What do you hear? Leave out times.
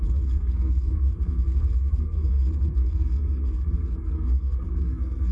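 Steady, loud low rumble of wind and road noise on a vehicle-mounted camera's microphone while riding along a road.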